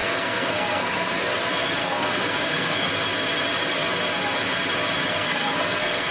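Tormach 15L Slant Pro CNC lathe running steadily with its spindle turning a small titanium bar while the turning tool is jogged in to face the end. A faint high steady tone joins about one and a half seconds in.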